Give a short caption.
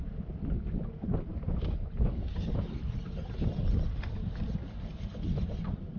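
Wind buffeting the microphone aboard a small fishing boat, an uneven low rumble that rises and falls in gusts.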